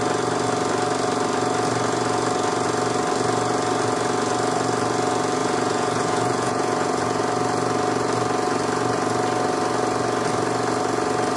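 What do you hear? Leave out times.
Film projector running steadily, a constant mechanical whir with a fixed hum.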